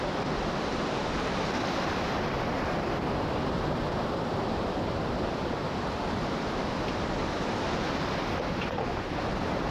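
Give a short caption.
Shallow surf breaking and washing around a small skiff in the shore break: a steady rush of foaming water.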